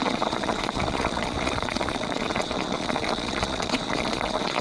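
Gamjatang (pork-bone stew) boiling hard in a pan, a dense, steady crackle of popping bubbles.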